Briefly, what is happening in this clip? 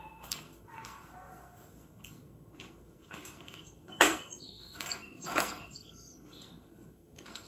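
Scattered clicks, knocks and rattles from the metal tube frame and fittings of a folding chaise lounge chair being handled and put together.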